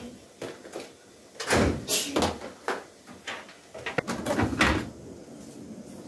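Plastic detergent bottles knocking and rattling as they are taken out of a kitchen cupboard, then the cupboard door shut about five seconds in. A faint steady hum follows.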